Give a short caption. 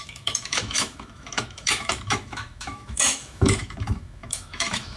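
Irregular sharp metallic clicks and clinks from a dead-weight torque wrench calibration rig being handled: the click-type torque wrench, its aluminium lever arm and the steel hanging weight on its shackle.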